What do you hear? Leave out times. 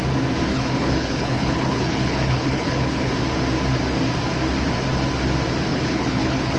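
Steady drone of running air-conditioning equipment: an even fan rush with a low motor hum and a faint steady whine.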